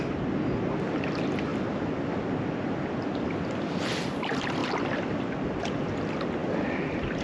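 Steady outdoor noise of river water with light wind, and a few faint ticks between about three and a half and five and a half seconds in.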